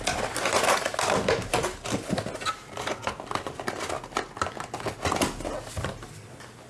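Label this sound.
shrink wrap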